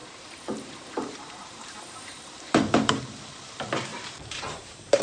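Wooden spoon stirring beans simmering in a pot, with a few soft knocks of the spoon against the pot. The loudest come about three seconds in, followed by a sharp clack near the end.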